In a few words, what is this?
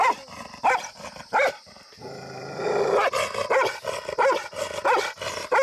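dog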